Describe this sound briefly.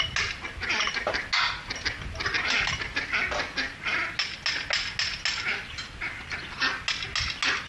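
Hammer striking a chisel to cut old mortar out of the joints of a stone wall.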